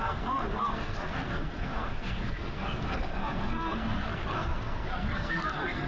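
Wind buffeting the microphone in a steady low rumble, with short shouted calls from voices further off breaking through it again and again.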